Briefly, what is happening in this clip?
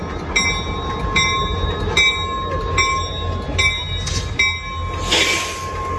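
Diesel locomotive rolling slowly past at close range, its engine rumbling.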